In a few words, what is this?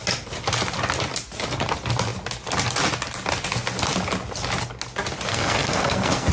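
plastic bag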